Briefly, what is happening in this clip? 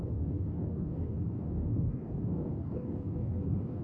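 Steady cabin noise inside an Airbus A321 airliner on approach: a constant rumble of engines and airflow.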